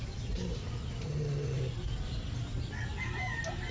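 A rooster crowing faintly near the end, over low steady background noise.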